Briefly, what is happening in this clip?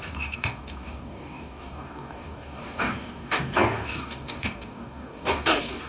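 Scissors snipping through the wrapped loops of wool yarn to open a pompom: several faint, separate snips at irregular intervals.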